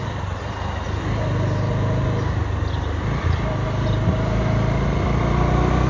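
A motor vehicle engine running with a steady low rumble, growing a little louder after about a second.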